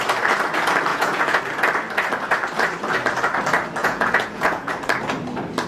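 An audience applauding, many hands clapping together, thinning out near the end.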